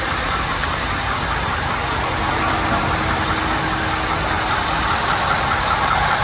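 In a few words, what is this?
truck engine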